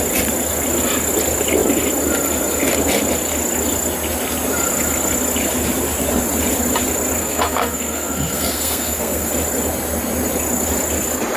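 Outdoor ambience with an insect calling in one steady high-pitched tone, broken off briefly twice. Under it is a dense even hiss, with a few scattered short clicks.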